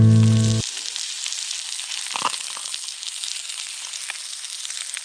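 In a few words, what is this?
grilling meat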